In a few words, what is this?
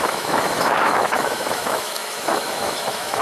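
crane engine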